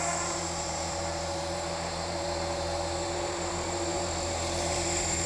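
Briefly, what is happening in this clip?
Electric 450-size Curtis Youngblood Rave 450 RC helicopter with a flybarless unit, hovering.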